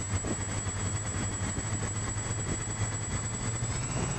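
Multirotor drone's brushless motors and propellers spinning up at idle just after arming: a steady low hum with a thin high whine, rising slightly in pitch near the end as throttle comes up.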